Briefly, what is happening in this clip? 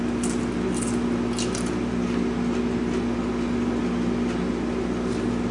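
Crunching bites of a fried tortilla chip.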